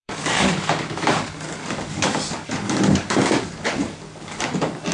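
Handling noise: a busy scatter of short rustles, scrapes and light knocks as things are moved about. It starts abruptly just after a moment of dead silence.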